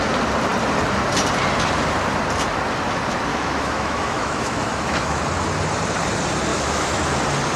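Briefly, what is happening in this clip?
Steady road traffic noise: a constant rushing hiss over a low vehicle hum.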